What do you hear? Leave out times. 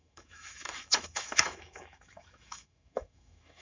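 Paper pages of a puzzle instruction booklet rustling as they are turned and handled, in two spells of rustling with a few sharp clicks.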